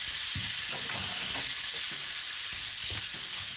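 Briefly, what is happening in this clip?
Ribeye steaks sizzling on a hot grill grate: a steady hiss broken by scattered clicks and knocks of a metal tool on the grate.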